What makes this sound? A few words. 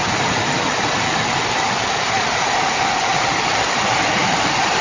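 sawmill machinery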